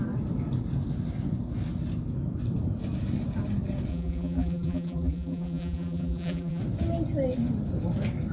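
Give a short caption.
Indoor ambience of an airport terminal lounge heard through a phone microphone: indistinct background voices over a steady low hum, with occasional sharp clicks.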